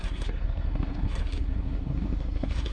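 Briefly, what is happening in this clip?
Boeing CH-47 Chinook tandem-rotor helicopter flying low past, its rotors beating fast and its twin turboshaft engines whining.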